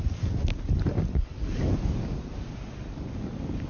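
Breath and throat noises close on a headset microphone. Several puffs of air rumble on the mic in the first second and a half, then fainter breathing follows.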